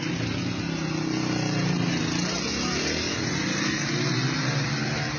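Motorcycle engine running close by, its pitch rising and falling as the throttle changes.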